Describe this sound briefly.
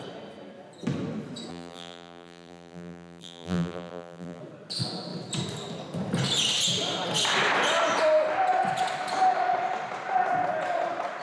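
Basketball game in a reverberant gym: the ball bounces on the court, sneakers squeak, and players and spectators call out.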